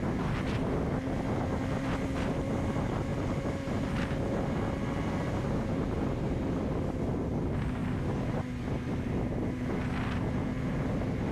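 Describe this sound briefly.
Motorcycle engine running at a steady cruising speed, its drone holding one pitch, under heavy wind noise on the microphone.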